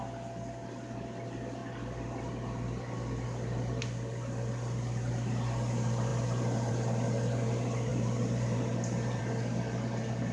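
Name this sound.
aquarium pump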